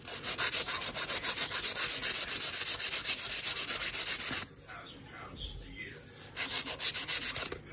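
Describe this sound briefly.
Hand-held nail file rasping back and forth across a false nail.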